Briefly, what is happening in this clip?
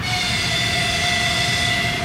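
VL15 electric freight locomotive hauling a loaded container train.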